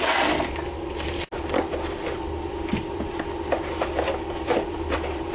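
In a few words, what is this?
package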